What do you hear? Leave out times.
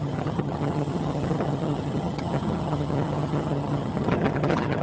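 Wind buffeting the microphone while travelling in a moving vehicle, a loud steady rush with gusty surges that covers the vehicle's own running sound.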